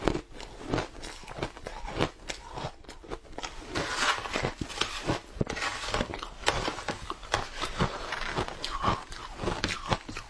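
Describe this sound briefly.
Shaved ice being crunched and chewed, with a metal spoon scraping and scooping crushed ice in a plastic tub: a dense, irregular run of crisp crunches.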